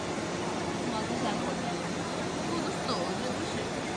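Steady background noise with faint, indistinct voices talking in the distance.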